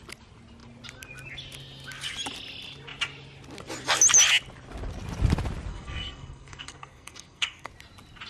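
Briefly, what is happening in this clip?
Several common grackles calling at a seed feeder.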